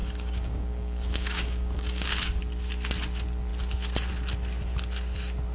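Pages of a Bible being turned at a pulpit: several soft, faint paper rustles while the place in 1 Corinthians is found, over a steady low hum.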